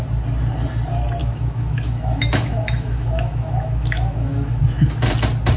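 A metal fork clicking against a plate a few times, with a couple of clicks about halfway through and a cluster near the end, while a mouthful of cheesecake is chewed. A steady low hum runs underneath.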